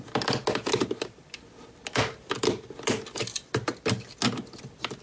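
Scissors cutting through a stiff plastic clamshell pack: an uneven run of sharp snips and clicks, the loudest about two and three seconds in.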